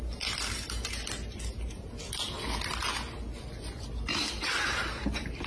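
Cats crunching dry kibble from a food bowl: irregular crisp crunches with light clinks of kibble and bowl, the loudest a little after four seconds in, over a low steady hum.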